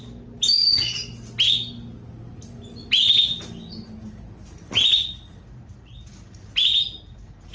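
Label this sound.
canary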